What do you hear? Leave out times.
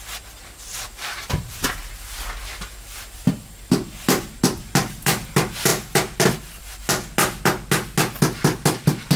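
A cloth scrubbing wood-grain floor tiles in quick back-and-forth strokes, wiping off cement residue.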